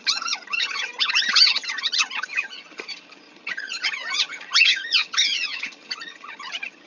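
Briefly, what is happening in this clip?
Utility knife blade being drawn through a sheet of board, giving two spells of high, wavering squeaks.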